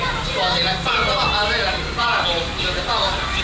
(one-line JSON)
{"title": "Minsheng Rd., Houli Dist., Taichung City - Selling fish sound", "date": "2017-01-22 10:29:00", "description": "traditional markets, vendors selling sound, Selling fish sound", "latitude": "24.31", "longitude": "120.71", "altitude": "223", "timezone": "GMT+1"}